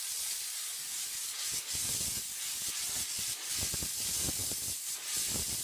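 Chief commercial steam cleaner blowing a continuous jet of steam from its hand wand against a car wheel: a loud, steady hiss. From about one and a half seconds in, uneven lower rushing joins it.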